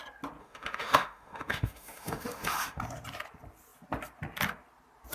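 Cardboard box being opened by hand: its flaps pulled apart and the carton handled, a run of irregular scrapes, rustles and small knocks.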